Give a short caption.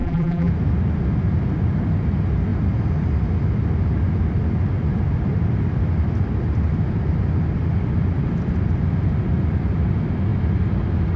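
Boeing 787-8 cabin noise heard from a window seat over the wing during the climb: a steady, mostly low rumble of the engines and airflow with a fainter hiss above, unchanging throughout.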